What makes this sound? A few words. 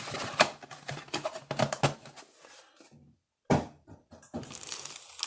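card wrappers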